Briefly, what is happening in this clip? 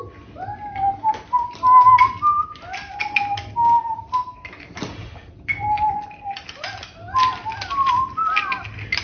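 A person whistling a tune in single sliding notes, in short phrases with pauses.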